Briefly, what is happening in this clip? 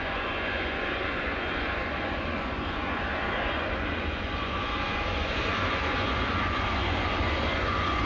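Airbus A321-211's twin CFM56 turbofan engines at takeoff thrust.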